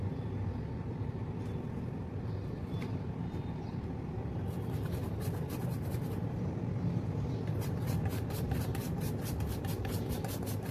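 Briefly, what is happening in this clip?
Chocolate being grated on a small metal hand grater.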